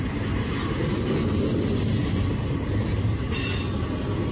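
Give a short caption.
Union Pacific double-stack intermodal freight train's well cars rolling past close by: a steady, heavy rumble of steel wheels on rail.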